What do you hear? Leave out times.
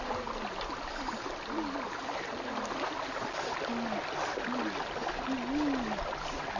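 Running water.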